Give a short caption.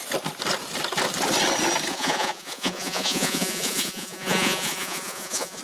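Traxxas Rustler RC truck driving over gravel: a rapid crackle and clatter of tyres on loose stones.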